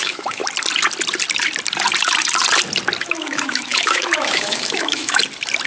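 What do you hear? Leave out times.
A cloth being squeezed and swished by hand in a bucket of water, with water sloshing, splashing and trickling in a quick, irregular run.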